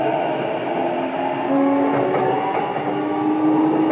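JR East E233-7000 series electric train heard from inside a motor car while running: the inverter and traction motors give several steady tones that shift in pitch in steps. Wheels click over rail joints a few times, about two seconds in and near the end.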